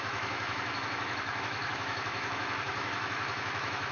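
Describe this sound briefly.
Honda Shadow 750 Spirit's V-twin engine idling steadily through its stock chrome exhaust.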